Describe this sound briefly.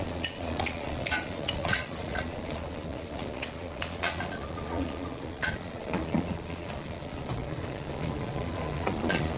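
Motorised lassi churner running steadily, its rod spinning yogurt in a metal pot.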